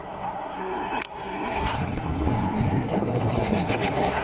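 Vortex hydro RC boat's motor whining steadily at speed on the water, with a short click about a second in; the pitch drops about two seconds in as the throttle eases through a turn, then climbs back near the end.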